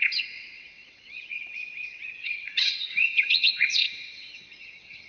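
Songbirds singing: a rapid trill at the start, then a series of short chirps and whistled notes that fade out near the end.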